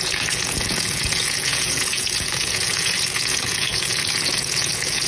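Eggs frying in oil in a nonstick pan: steady sizzling with frequent small crackles and pops.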